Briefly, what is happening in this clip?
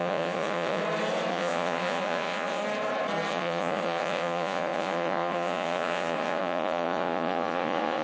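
A pack of MotoGP racing motorcycles with four-cylinder four-stroke engines passing one after another at high revs. Their many overlapping engine notes rise and fall continuously as the bikes shift gears and go by.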